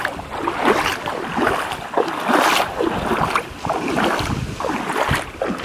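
Wind buffeting the microphone on open water, with water splashing and indistinct voices.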